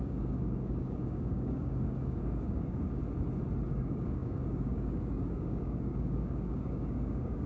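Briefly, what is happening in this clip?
Steady drone of an airliner cabin: engine and airflow noise with a constant low hum.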